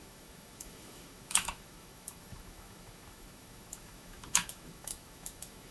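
Scattered clicks of a computer keyboard and mouse, about seven in all, with two louder ones about one and a half and four and a half seconds in, over faint room hiss.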